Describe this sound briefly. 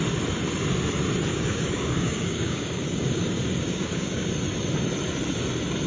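Portable camp stove.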